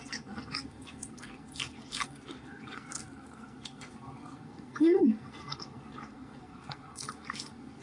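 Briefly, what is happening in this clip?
Close-miked chewing of rice and stir-fried greens.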